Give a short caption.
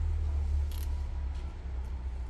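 Two prairie dogs nibbling apple wafers: scattered small crisp crunches and clicks over a steady low rumble.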